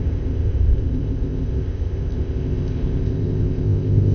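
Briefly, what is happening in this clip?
Jeep Wrangler with an Injen dual stainless-steel exhaust: the revs drop back to a steady, deep idle, which fades out.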